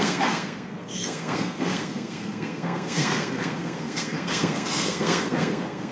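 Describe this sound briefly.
Caboose rolling along the track, heard from inside the car: steady running noise with wheels clacking over rail joints and frequent knocks and rattles, and wheel squeal now and then.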